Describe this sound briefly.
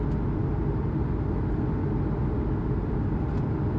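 Steady, deep cabin noise of an Airbus A220 in flight at altitude: its Pratt & Whitney PW1500G geared turbofan engines and the rushing airflow, heard from a window seat beside the engine.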